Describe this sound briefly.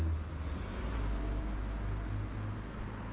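Road traffic passing: cars driving by.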